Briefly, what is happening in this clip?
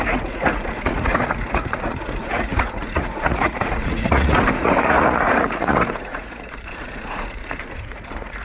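Downhill mountain bike (a Banshee Scream with a Marzocchi Monster fork) rattling over a rough dirt trail: chain slap, frame and suspension clatter and the rear hub's freewheel ratcheting in a dense run of clicks and knocks.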